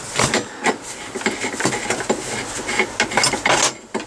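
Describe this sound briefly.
A threaded metal hose fitting being turned by hand in a small air compressor's outlet tap.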